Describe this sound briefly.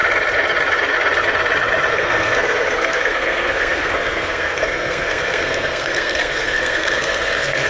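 HO-scale model CC201 diesel locomotive running steadily around the track at medium throttle: a continuous mechanical running sound made of the model's motor and wheels on the rails, together with the sound controller's simulated diesel engine.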